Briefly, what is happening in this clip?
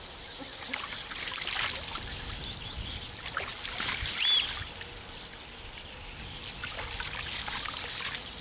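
Riverbank outdoor ambience.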